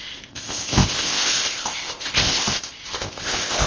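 Clothes being handled and moved: fabric rustling with scattered clicks and knocks, starting about half a second in.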